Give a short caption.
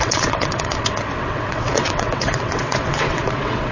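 Clear plastic parts bag crinkling as hands turn over bagged black plastic kit parts, with many light clicks and rustles.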